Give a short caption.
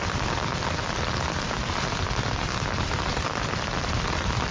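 Steady rain falling: a dense, even patter of drops on wet surfaces.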